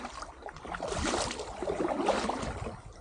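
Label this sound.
paddling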